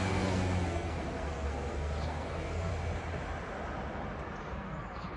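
Odakyu 60000-series MSE Romance Car electric train pulling away, a low rumble that slowly fades as it goes.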